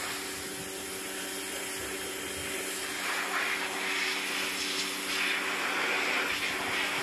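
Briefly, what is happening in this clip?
Small electric pressure washer running steadily: a constant motor-and-pump hum under the hiss of the water jet striking a steel grille panel, rinsing off rust-remover residue.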